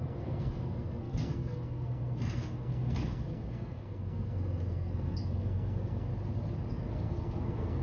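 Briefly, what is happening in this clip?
Volvo B9TL double-decker bus heard from inside the passenger cabin on the move: its six-cylinder diesel drones steadily under road noise, the pitch shifting as the revs change.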